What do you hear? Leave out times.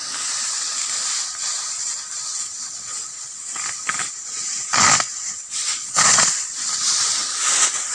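Dry cogon grass rustling and crackling as it is cut and handled by hand, with a handful of sharp snapping cracks.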